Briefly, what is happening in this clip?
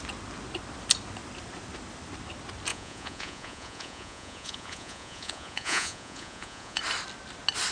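A person eating rice and stir-fry from a bowl with chopsticks: short, sharp scraping and mouth sounds come in scattered bursts as food is pushed from the bowl's rim into the mouth.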